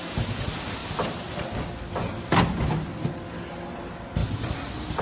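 Rotary plastic-cup sealing machine running: a steady hiss for about the first two seconds, then a series of sharp clunks and short blasts as the mould plate and sealing head cycle, the loudest about two and a half seconds in.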